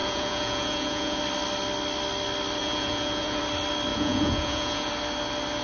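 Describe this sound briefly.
Pressure washer running steadily with a hum while its wand sprays water onto a plastic wheeled trash bin.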